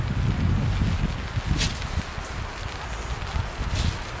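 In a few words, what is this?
wind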